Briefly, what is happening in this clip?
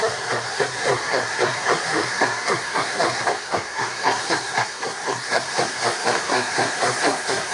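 Two steam locomotives, an LNWR Coal Tank and an LNWR Super D, double-heading a passenger train past at work.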